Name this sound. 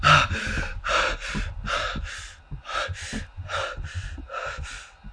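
breathing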